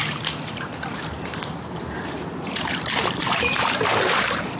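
Swimming-pool water splashing and sloshing in short bursts, loudest from about two and a half to four seconds in.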